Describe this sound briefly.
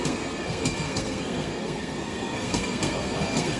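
Enterprise passenger train hauled by a Class 201 diesel locomotive pulling away, its coaches rolling past with a clickety-clack of wheels over the rail joints.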